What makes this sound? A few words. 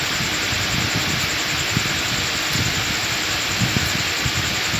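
vegetable cutting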